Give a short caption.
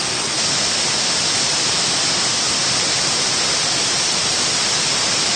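General Electric J79 axial-flow turbojet engine running steadily on a test stand: a loud, unchanging jet roar with a strong high-pitched hiss.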